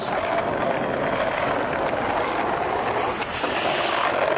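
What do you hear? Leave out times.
Skateboard wheels rolling on rough pavement, broken by sharp clacks and knocks of the board hitting the ground. The rolling noise changes abruptly a few times as one run gives way to another.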